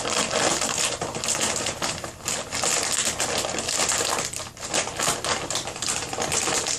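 Plastic poly mailer bag crinkling and crackling as hands pull and twist at it, trying to tear it open. A dense run of small crackles with a few brief pauses.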